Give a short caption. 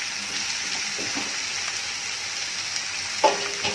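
Sliced ivy gourd frying in oil with onion and tomato in a nonstick pan: a steady sizzle that slowly fades.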